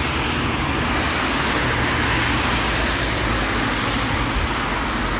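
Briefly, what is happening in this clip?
Road traffic.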